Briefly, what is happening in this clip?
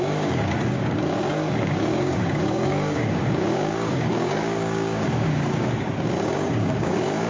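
Monster ATV engine revved hard as its oversized mud tires spin through a deep mud hole.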